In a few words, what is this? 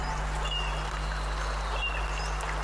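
ambience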